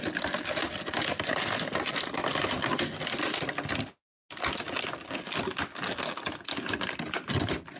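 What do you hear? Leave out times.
Stiff clear plastic toy packaging crackling and clicking densely and irregularly as it is handled and pulled apart to free an action figure.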